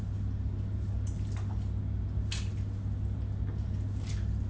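Pieces of beef trotters and bones being dropped by hand into a pot of water, making three short wet splashes, the loudest about halfway through, over a steady low hum.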